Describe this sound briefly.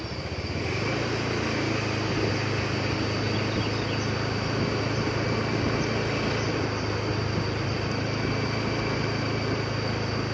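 A vehicle's engine running steadily with tyre and road noise as it drives along a smooth asphalt road.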